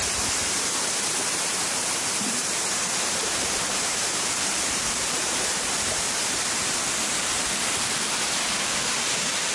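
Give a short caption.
Steady, unbroken rush of a tall waterfall pouring down a cliff into a rocky pool, a dense hiss of falling water that stays level throughout.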